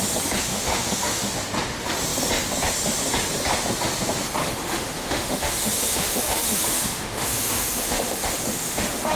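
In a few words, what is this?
diesel train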